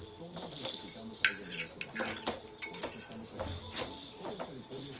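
A metal fork cutting into food and clinking and scraping against a plate, with several sharp clinks, the loudest about one and a half seconds in.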